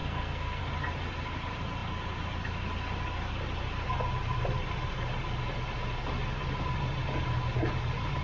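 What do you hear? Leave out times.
A narrowboat's engine runs slowly with a low, steady hum under water pouring and splashing around the boat.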